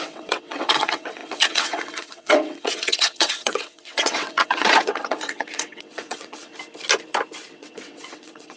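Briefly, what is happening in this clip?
Clatter and knocks of tools and objects being lifted and set down on a workbench.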